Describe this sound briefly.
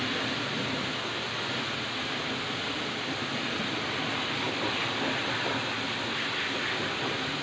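Pressure washer jet spraying water onto a cold-room evaporator unit's coil and fan guards: a steady hiss that does not break.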